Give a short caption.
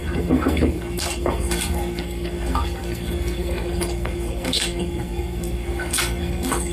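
Close-up eating sounds: wet chewing and lip-smacking clicks as grilled lamb chops are bitten and chewed off the bone by hand.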